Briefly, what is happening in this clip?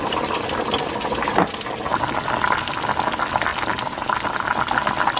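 Diced potato, carrot and green vegetables sizzling in oil in a frying pan as a wooden spatula stirs them.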